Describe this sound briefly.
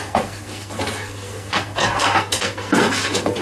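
Scattered clicks, clatters and a few sharp knocks of hard tools being picked up and handled, with no motor running.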